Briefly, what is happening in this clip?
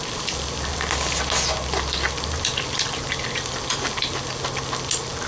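Asparagus and melted cheese sizzling on a hot grill pan in a steady hiss, with many sharp crackles and clicks. Close-up chewing and crunching of asparagus runs alongside.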